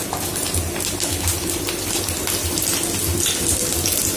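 Parotta frying in oil on an iron tawa: a faint, steady sizzle with many small crackles of popping oil.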